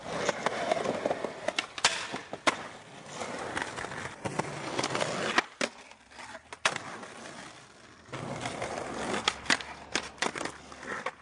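Skateboard wheels rolling on concrete and asphalt in two long runs, with sharp clacks of the board striking the ground several times.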